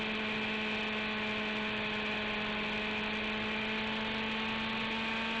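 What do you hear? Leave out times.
Zenoah G29RC two-stroke gasoline engine of a radio-controlled model helicopter running at a steady high speed, heard close up from a camera on the airframe.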